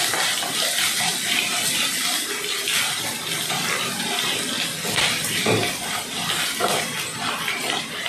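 Chopped carrots and green chillies sautéing in hot oil in a nonstick pan, a steady sizzle, with occasional scrapes of a wooden spatula stirring them.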